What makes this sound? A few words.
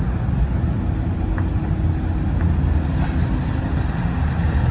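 bus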